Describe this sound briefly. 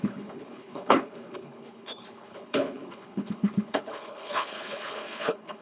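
Dishes being handled and washed by hand at a kitchen sink.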